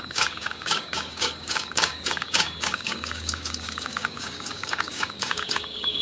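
Dust being cleaned out of a computer SMPS (power supply): a quick, irregular run of short scratchy strokes and knocks, several a second. A faint steady whine comes in near the end.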